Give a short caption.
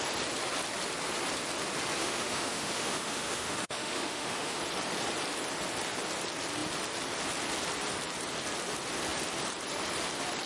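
Rain falling steadily: a dense, even hiss with no thunder.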